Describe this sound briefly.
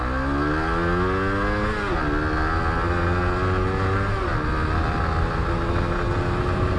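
Suzuki GSX-R150's single-cylinder engine accelerating hard from a standstill.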